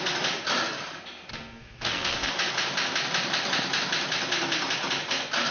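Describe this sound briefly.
Rapid, continuous clacking of typewriter keys, broken by a few short pauses.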